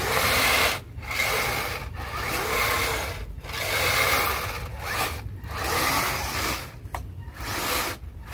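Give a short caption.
Kyosho Blizzard radio-controlled snowcat driving in stop-start bursts, its electric motor and gearbox whining and its tracks grinding over wet pavement and slush, with brief pauses between throttle bursts.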